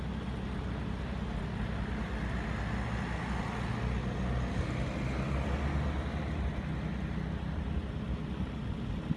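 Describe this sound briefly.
Construction machine engines running steadily, a low drone with a higher, humming layer on top.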